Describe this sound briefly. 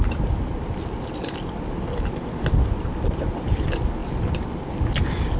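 A person chewing a mouthful of pizza, with irregular soft mouth sounds and small clicks.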